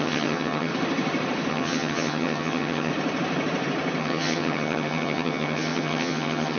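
Steady low diesel rumble of a Class 175 diesel multiple unit moving away past the crossing, with a few faint clicks.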